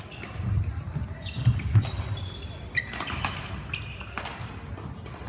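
Badminton play on an indoor court: several sharp racket strikes on the shuttlecock, short shoe squeaks on the court floor, and thudding footfalls.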